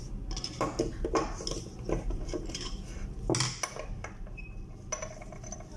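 Metal clinks and knocks as an aluminium lamp-holder block is handled and set against the bench while the old xenon lamp is worked out of it. There are about five separate strikes, the loudest a little after three seconds in.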